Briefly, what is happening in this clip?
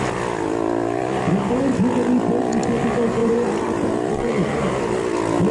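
Motorcycle engine running hard inside a steel-mesh globe of death.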